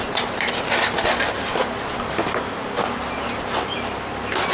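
Light clicks and rustling of a game miniature and its small box being handled as the figure is packed back in, with a louder cluster of clicks near the end.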